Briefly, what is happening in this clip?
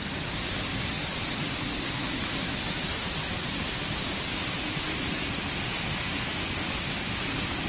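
Mountain stream flowing over rocks: a steady rush of water.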